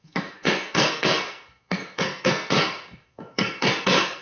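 Chisel cutting into sapele to square the corners of a hinge mortise: about a dozen short, sharp cuts in quick groups of three or four.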